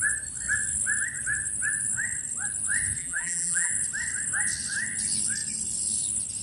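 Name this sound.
bird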